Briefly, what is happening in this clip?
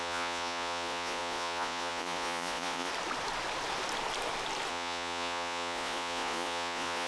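Shallow stream water running steadily over stones, an even rushing hiss, with a few brief clicks along the way.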